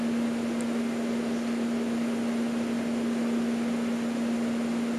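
Steady electrical hum with a faint hiss behind it, holding one low pitch without change.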